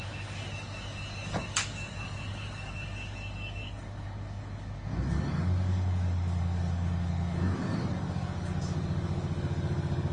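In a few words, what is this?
train engine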